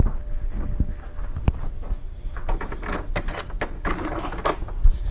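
A few sharp knocks, with clusters of short rustling and clattering about two and a half to four and a half seconds in.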